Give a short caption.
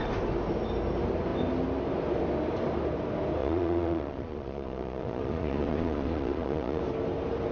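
Plaxton President double-decker bus heard from inside while under way: the engine and cooling fan run with a steady drone.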